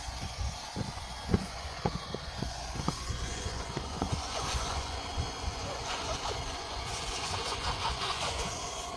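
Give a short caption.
Handheld hot-air plastic welding gun running steadily, its blower giving a continuous whooshing hiss with a low hum, while the softened geomembrane is worked down with a hand roller.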